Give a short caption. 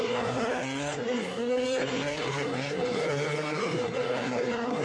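Engines of modified Piaggio Ape three-wheelers revving up and down in repeated quick rises and falls as they are driven hard.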